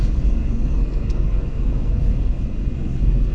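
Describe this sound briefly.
Steady low rumble inside a car's cabin while the car stands still in traffic, with its engine idling and other vehicles around it.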